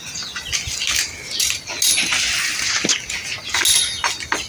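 Metal snake tongs and hook stick clicking and clinking: a few sharp knocks with a high metallic ring, the loudest about two seconds in and again near four seconds, with lighter ticks between.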